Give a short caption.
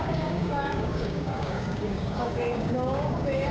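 Street ambience of indistinct chatter from passersby, with a few sharp clicks and knocks.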